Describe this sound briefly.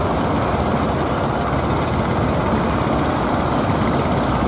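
Inboard engine of a wooden fishing boat running steadily as the boat comes in under power.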